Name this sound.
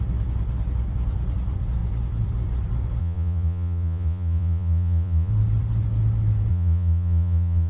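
car engine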